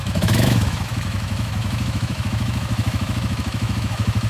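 ATV engine idling steadily with a fast, even firing pulse. A brief rush of noise fills the first second.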